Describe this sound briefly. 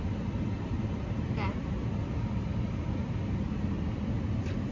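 Steady low rumble of a vehicle heard from inside a car's cabin.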